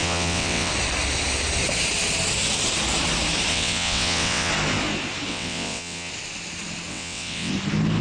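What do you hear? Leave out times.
Steady hiss of rain and water on a flooded street, with a low rumble underneath.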